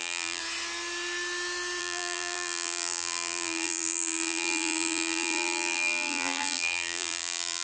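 Dremel rotary tool with a drill bit running at a steady high whine while drilling a small pilot hole in a Dyson vacuum's plastic housing. The pitch sags a little midway as the bit bites, and the motor winds down near the end.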